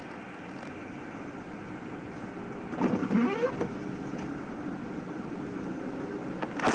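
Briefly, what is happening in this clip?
Steady road and engine noise inside a moving car on a slushy road.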